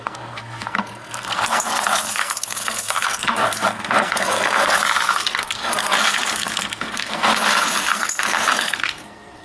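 A bucket of spent primers and fired brass cases being shaken, the small metal pieces rattling and jingling against each other. The rattling stops for about a second near the end, then starts again.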